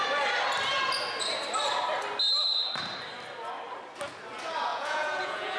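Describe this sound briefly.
Basketball being dribbled on a hardwood gym floor, with sneaker squeaks and players and spectators calling out, all echoing in a large gym.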